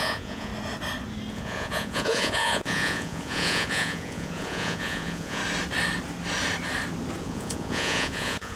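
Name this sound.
breathing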